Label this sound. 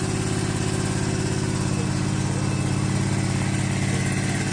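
engine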